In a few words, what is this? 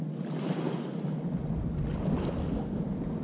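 waves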